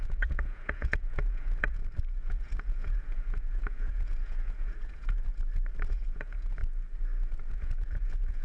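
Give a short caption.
Downhill mountain bike riding fast over rocky dirt trail, heard from a helmet camera: constant rattling and many sharp clicks from the bike jolting over the rough ground, over a steady low rumble.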